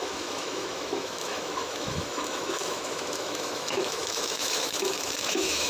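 Besan-coated bread slices sizzling gently on a tawa over a low flame. From about three and a half seconds in, a metal spatula clicks and scrapes against the pan as the slices are lifted and turned.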